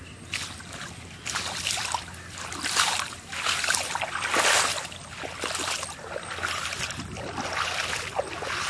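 Water splashing and sloshing in irregular surges, loudest about four and a half seconds in.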